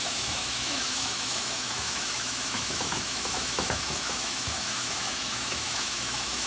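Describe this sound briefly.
Shrimp sizzling in a pot of spicy butter sauce, cooking until they turn pink: a steady hiss.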